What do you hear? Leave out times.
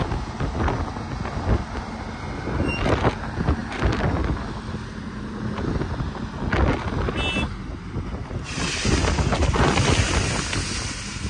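Heavy truck running, with wind buffeting the microphone.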